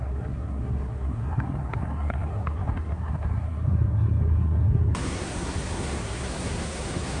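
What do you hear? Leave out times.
Low road rumble of a car driving, heard from inside the car.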